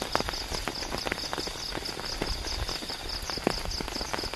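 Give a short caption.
An insect trilling steadily in rapid high-pitched pulses, over a haze of rain with scattered drips and taps.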